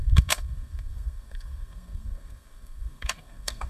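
Metallic clicks of a Sako P46 single-shot bolt-action .22 rifle being reloaded between shots. Two sharp clicks come just after the start, and three more follow about three seconds later.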